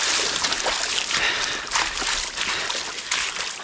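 Boots splashing and sloshing through shallow floodwater, a few uneven steps, over the steady patter of rain on the water's surface.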